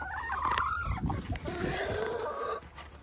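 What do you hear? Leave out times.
Backyard hens clucking, with three drawn-out calls.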